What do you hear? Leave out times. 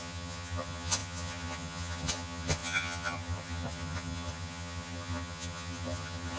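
Metal tent poles and pegs being handled on a pebble shore.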